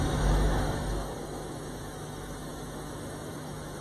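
Steady low electrical hum with faint hiss, the background noise of the interview recording, with no speech. A low rumble fades out over the first second.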